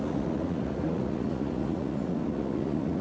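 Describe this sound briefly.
MBTA Red Line subway car running through the tunnel, heard from inside the car: a steady, even rumble of wheels on rail that holds unchanged throughout.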